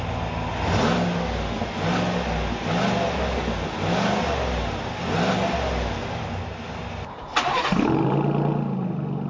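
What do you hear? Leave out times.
Exhaust sound of two pickups revved in turn.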